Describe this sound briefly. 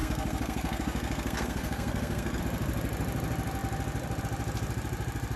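Woodland Mills HM130MAX portable bandsaw mill running, its gas engine working steadily under load as the band blade cuts along a log.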